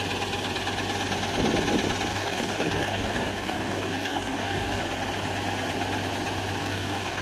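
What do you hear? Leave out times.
New Holland TC5.30 combine harvester running steadily while harvesting chickpeas, a constant low engine hum under the clatter of the machinery.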